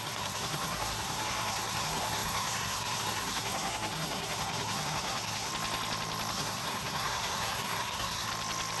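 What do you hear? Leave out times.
Bell UH-1 Iroquois "Huey" helicopter running on the ground with its two-bladed main rotor turning, giving the type's typical rapid, even blade beat over a steady high whine from its Lycoming T53 turboshaft.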